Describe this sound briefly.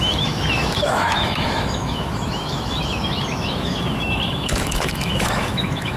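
Several songbirds singing, many short chirps and warbles overlapping.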